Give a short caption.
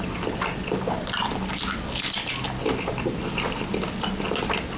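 Close-up biting and chewing of a beef tendon meatball in chili sambal, with wet mouth clicks and crunches from the gristly cartilage inside.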